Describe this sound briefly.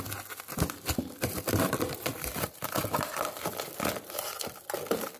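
Clear plastic wrap crinkling and crackling as it is wound tightly around a bare heel, in irregular handfuls.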